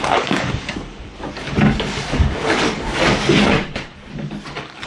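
Cardboard mattress box and its plastic wrapping being handled and shifted: cardboard scraping and rustling, plastic crinkling, and several knocks, the loudest about one and a half and three and a half seconds in.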